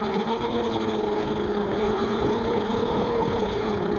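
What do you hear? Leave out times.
Walkera Rodeo FPV quadcopter's motors and propellers whining, several tones at once.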